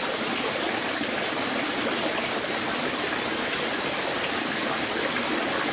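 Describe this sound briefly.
Running water, a steady rushing with a few faint clicks in it.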